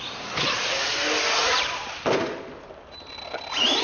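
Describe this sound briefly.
Arrma Big Rock 3S RC monster truck's brushless motor whining up under throttle, with a loud rush of tyres churning dirt.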